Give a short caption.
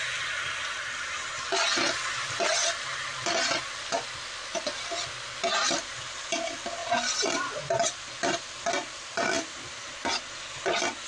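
Boiled macaroni tipped into a hot kadhai of frying tomato masala.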